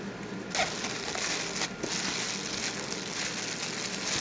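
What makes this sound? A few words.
plastic wrap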